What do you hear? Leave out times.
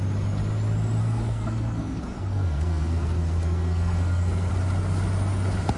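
Ram 3500's 6.7 L Cummins turbo-diesel heard from inside the cab, a loud low drone while slowing with the exhaust brake holding the revs up, with a faint high turbo whistle gliding upward.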